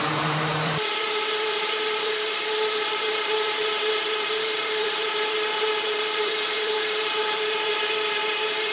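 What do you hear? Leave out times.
5-inch random orbit sander with 60-grit paper running steadily as it sands an inlay flush with a wooden board, a constant motor whine.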